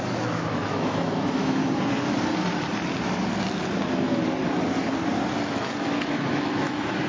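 A pack of Outlaw Sportsman stock cars racing at speed around a short oval, their engines making a loud, steady roar whose pitch wavers as cars pass.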